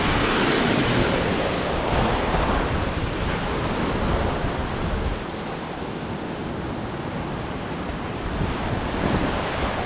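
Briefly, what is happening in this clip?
Ocean surf breaking and washing over the rocks of a rocky cove, rising and falling in slow surges, with strong wind buffeting the microphone.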